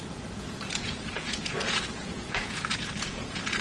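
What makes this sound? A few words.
food handling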